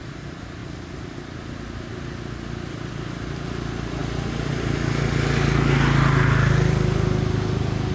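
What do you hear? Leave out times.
Motor vehicles passing on a road.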